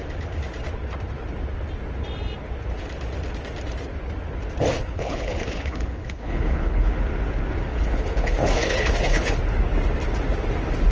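Industrial lockstitch sewing machine running as it stitches cloth, a steady motor hum with light clicks, growing a little louder over the second half.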